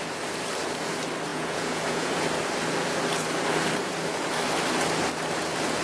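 Steady rush of wind and water on a motorboat underway, with a faint low engine hum beneath; the rush eases slightly about five and a half seconds in.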